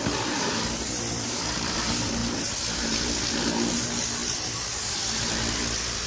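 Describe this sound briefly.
Electric plunger-pump high-pressure washer running, its water jet hissing steadily over a low motor-and-pump hum that swells now and then.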